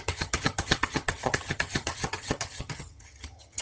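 A deck of tarot cards being shuffled: a rapid run of flicking clicks for about three seconds, then stopping.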